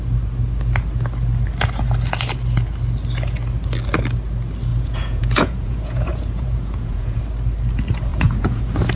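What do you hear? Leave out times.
Stickers being peeled off their backing sheet and pressed onto a paper journal page: scattered light clicks, crackles and paper rustles at irregular intervals, over a steady low hum.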